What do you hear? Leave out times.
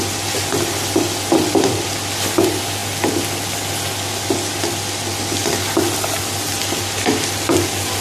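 Spoon stirring fried bitter gourd (karela) into chana dal masala in a karahi over the heat.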